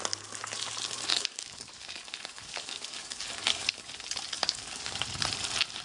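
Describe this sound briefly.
Bicycle tyres crunching and crackling over a gravel path while riding, with frequent short clicks and rattles from the bike.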